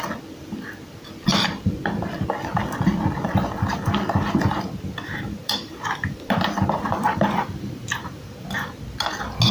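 Metal spoon stirring whole-wheat flour into a wet banana batter in a steel bowl: irregular scraping and clinks of the spoon against the bowl as the flour is mixed in.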